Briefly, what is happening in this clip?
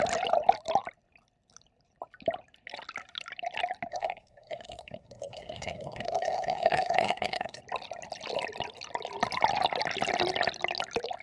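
River water heard through a submerged camera's microphone.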